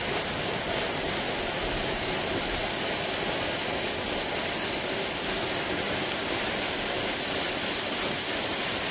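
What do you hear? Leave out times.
Waterfall.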